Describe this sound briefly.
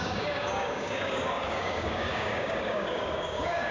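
Futsal ball kicked and bouncing on a wooden hall floor, with players and spectators calling out throughout; everything echoes in the large hall.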